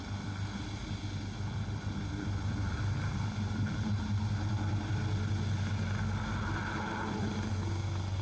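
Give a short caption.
AgustaWestland AW139 twin-turbine helicopter hovering low and lifting off: a steady, loud low rotor beat under a constant high turbine whine.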